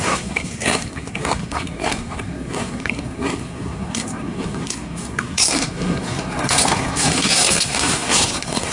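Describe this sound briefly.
Potato chips being bitten and chewed close to the microphone: loud, irregular crunching that comes in spells of sharp crackles, with quieter chewing between bites.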